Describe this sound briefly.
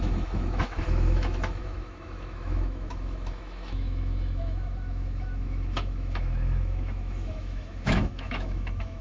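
Heavy diesel earth-moving machinery running steadily with a deep low rumble, overlaid with irregular sharp clanks and knocks.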